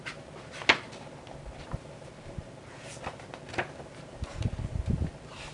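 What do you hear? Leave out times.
Pages of a large rulebook being turned by hand: faint paper rustles and slides with a few short clicks, and a couple of soft handling bumps.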